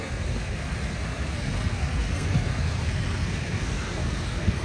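Heavy rain falling: a steady hiss over a low rumble.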